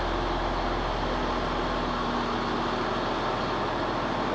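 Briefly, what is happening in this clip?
Case IH 9350 Steiger tractor's diesel engine running.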